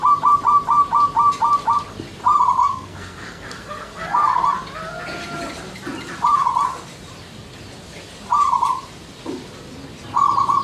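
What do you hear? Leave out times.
Zebra dove (perkutut) cooing.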